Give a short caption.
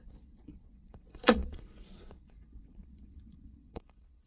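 A plastic one-handed ratcheting quick clamp being worked by hand onto a piece of timber.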